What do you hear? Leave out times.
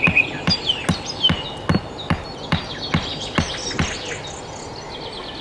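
Songbirds singing and chirping.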